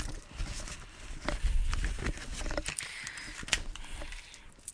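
Hands fiddling with a knotted drawstring pouch: scattered soft taps and knocks with low thumps, and a brief rustle about three seconds in.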